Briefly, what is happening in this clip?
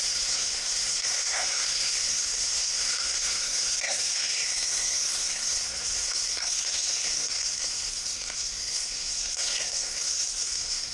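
Pieces of pheasant meat sizzling in oil in a frying pan, with a few brief clinks and scrapes of a utensil against the pan as the seared meat is lifted out.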